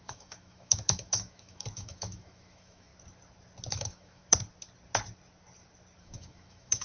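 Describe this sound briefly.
Computer keyboard typing: short bursts of keystrokes, one burst per word.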